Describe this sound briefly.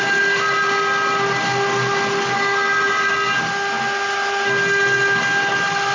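CNC router spindle running with a steady high whine while its pointed bit engraves into a wooden board. The rougher cutting noise beneath the whine rises and falls as the bit moves through the wood.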